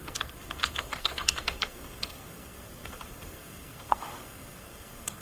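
Typing on a computer keyboard: a fast run of keystrokes for about two seconds, then a single louder click a couple of seconds later and a quick run of four clicks near the end.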